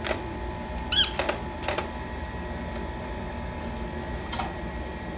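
Rose-ringed parakeet giving a quick run of short chirps about half a second in, with a few sharp taps of its beak on a plastic bird-nest ornament.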